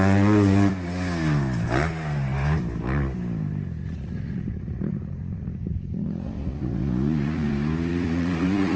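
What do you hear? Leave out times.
Kawasaki KX 250F four-stroke single-cylinder motocross engine being ridden hard around a dirt track.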